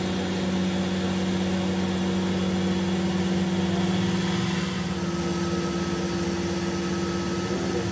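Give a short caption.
CNC milling machine spindle running, with a ball end mill cutting a scrap aluminium plate. A steady hum sits over a constant hiss of mist coolant sprayed at the cut, and the hum shifts slightly a few times as the toolpath changes direction.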